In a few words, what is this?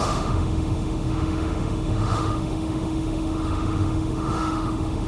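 breathing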